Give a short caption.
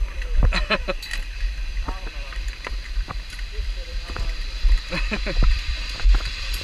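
Wind rumbling on the microphone with scattered knocks and clicks.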